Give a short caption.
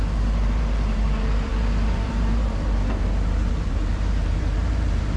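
Cat excavator's diesel engine running at a steady speed, a constant low hum with a steady pitched drone.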